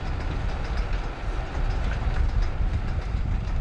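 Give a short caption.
New Holland TD100D diesel tractor running under load as it pulls a rotary tiller through dry, cloddy soil.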